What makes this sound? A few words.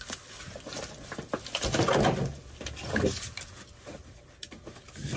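firewood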